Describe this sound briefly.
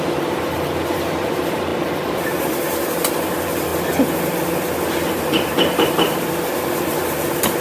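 Wooden mallet tapping thin wooden slats down into slots cut in a board.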